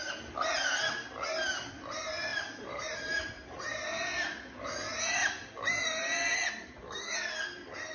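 Young pig squealing over and over, about two high squeals a second, as it is caught and held for a vitamin injection.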